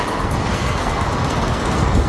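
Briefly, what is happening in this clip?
Surf breaking and washing up a sandy beach, with heavy wind rumble on the microphone.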